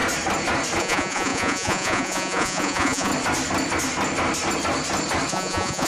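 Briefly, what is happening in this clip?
N-6 wire nail making machine running, heading and cutting nails in a rapid, even clatter of strokes over a steady hum.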